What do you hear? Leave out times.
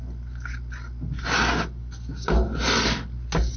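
Clear protective plastic film being peeled off a stainless steel watch bracelet and crinkled in short rustles.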